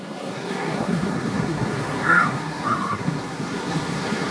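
Ocean surf breaking and washing up a sandy beach, with wind on the microphone. A few short, high rising-and-falling calls sound over it.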